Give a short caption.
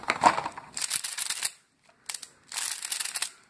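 Plastic packaging bag and cardboard box crinkling while a MoYu Pyraminx puzzle is unwrapped.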